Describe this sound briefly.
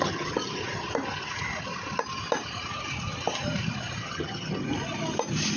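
Butcher's curved knife chopping goat meat on a wooden log block: scattered sharp knocks, about nine of them and irregularly spaced.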